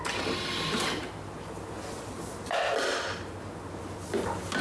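Thermomix TM6 lid being unlocked and lifted off the mixing bowl, then a few sharp clatters and knocks of plastic and metal as the lid and spatula are handled, twice in quick pairs.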